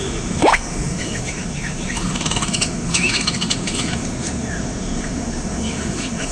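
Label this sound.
budgie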